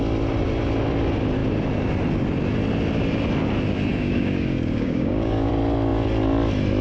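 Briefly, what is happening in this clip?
Honda CRF300L's single-cylinder four-stroke engine running under way, its revs rising and falling several times.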